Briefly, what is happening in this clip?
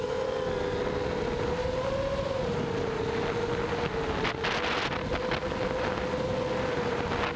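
FPV quadcopter's electric motors and propellers buzzing steadily.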